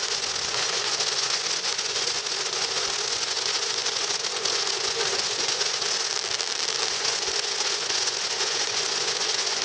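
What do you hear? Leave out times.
Firework fountain burning with a steady hiss as it sprays its jet of sparks.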